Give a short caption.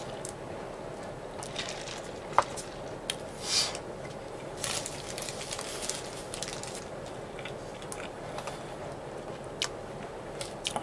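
A person eating: scattered short crunching and chewing noises and sips of a drink through a straw, over a steady low hum.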